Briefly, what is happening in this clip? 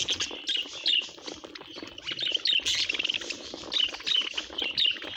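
A flock of budgerigars chattering: a busy, unbroken run of many short, high chirps overlapping one another.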